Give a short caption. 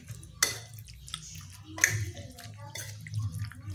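Metal spoon stirring raw beef chunks in a spice marinade in a ceramic bowl: wet squelching of the meat and a series of sharp clinks of the spoon against the bowl, over a low steady hum.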